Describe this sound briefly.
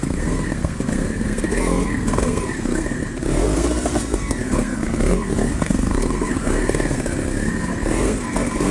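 Trials motorcycle engine running under load off-road, its pitch rising and falling constantly as the throttle is worked on and off over rough ground.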